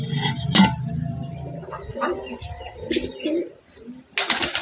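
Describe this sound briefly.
Pigeons cooing low.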